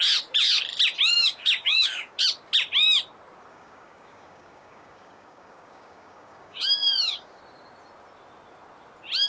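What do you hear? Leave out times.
Great kiskadee (bem-te-vi, Pitangus sulphuratus) calling.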